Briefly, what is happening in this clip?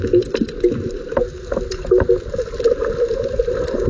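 Muffled underwater sound picked up by a camera on a shallow coral reef: a low, steady watery rush with many scattered sharp clicks and crackles.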